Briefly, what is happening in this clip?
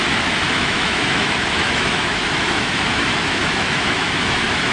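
Steady rushing roar of Snoqualmie Falls, a large waterfall pouring into its gorge.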